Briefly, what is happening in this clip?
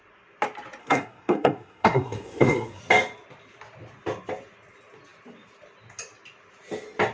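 Dishes and cutlery clinking and knocking as a plate of food is set down and handled on a table.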